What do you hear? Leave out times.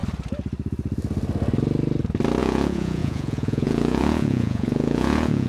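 ATV engine revving in repeated surges of throttle as the quad is worked through a slushy, half-frozen creek.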